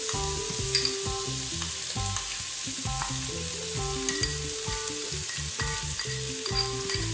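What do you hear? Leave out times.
Diced bacon, calabresa sausage, garlic and freshly added chopped onion sizzling in rendered fat in a large stainless steel pot, a steady frying hiss. A few sharp clicks of a spoon knocking against the bowl and pot rim.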